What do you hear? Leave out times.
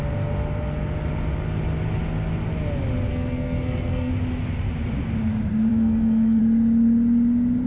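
Straight-piped BMW E66 760Li's V12 heard from inside the cabin under acceleration.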